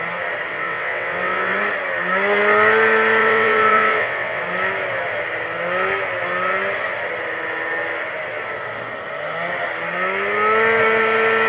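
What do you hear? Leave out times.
Snowmobile engine running under way.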